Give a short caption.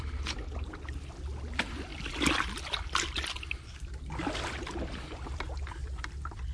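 Hands splashing and sloshing in shallow muddy water in irregular bursts over a steady low rumble.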